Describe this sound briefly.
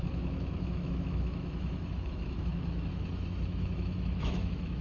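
Mobile crane's diesel engine running steadily under load as it holds a suspended marine engine.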